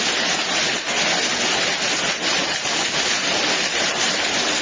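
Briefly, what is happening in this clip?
Hail and rain falling heavily: a loud, dense, steady clatter of hailstones striking the ground and nearby surfaces.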